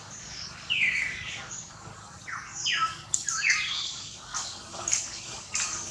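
Birds chirping: a handful of short calls, each falling quickly in pitch, coming irregularly over a faint background.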